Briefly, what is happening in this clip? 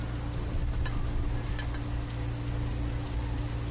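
Sliced vegetables sizzling as they are pushed off a plate into a hot, oiled wok, with scattered light clicks and taps from the spatula against the plate and pan.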